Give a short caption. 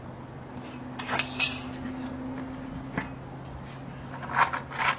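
A few sharp taps on the work.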